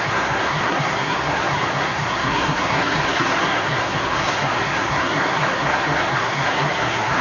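Diesel railcar engine idling with a steady low throb of about three to four pulses a second, heard from inside the carriage.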